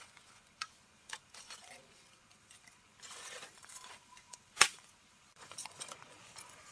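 Sharp cracks and knocks of dry kindling sticks being split, snapped and set into a clay charcoal stove, a few separate cracks with the loudest about four and a half seconds in. A short burst of rustling comes just before it.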